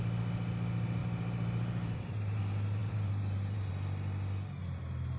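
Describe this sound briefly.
A large engine running steadily with a deep hum, its pitch stepping down a few times.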